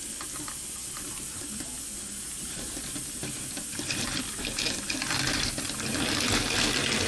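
A steady hiss, with clicking and rattling from plastic toy train engines and tenders being handled on a table, getting louder and busier from about three and a half seconds in.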